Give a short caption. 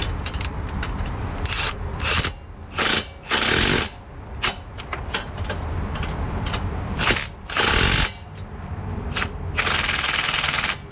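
Metal knocks and clanks as a steel exhaust pipe and band clamp are fitted under a Jeep.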